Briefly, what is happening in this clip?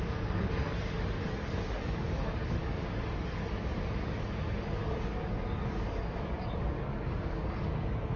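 An engine running steadily at idle, a low even rumble with a faint hum, with no sudden sounds.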